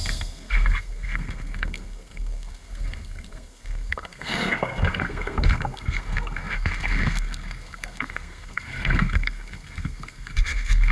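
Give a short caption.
Scuba regulator breathing heard underwater.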